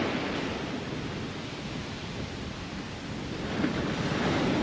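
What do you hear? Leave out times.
Ocean waves breaking on a shore.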